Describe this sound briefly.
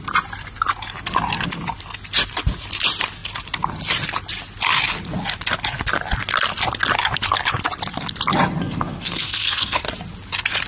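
Giant panda biting and chewing a bamboo shoot up close.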